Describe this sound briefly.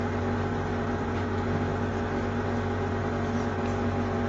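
A steady hum with several held tones, of the kind a running household appliance makes, with a few faint ticks over it.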